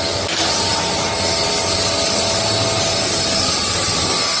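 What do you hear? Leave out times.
Steady workshop machinery noise.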